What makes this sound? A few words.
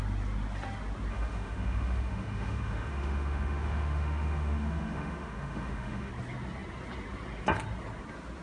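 car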